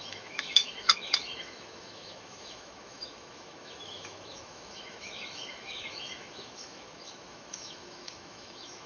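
Three sharp metallic clicks in quick succession, about a second and a half to a second in, as the brake pads and their spring are handled in a motorcycle front brake caliper. Faint bird chirps sound in the background further on.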